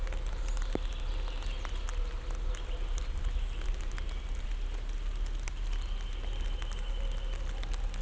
Morasko nature reserve, meadow with a fallen tree - wide ambience
(bianaural) recorded on a wide meadow. lots of place for sound to breathe and reverberate off the trees. construction sounds and barking coming from a nearby village.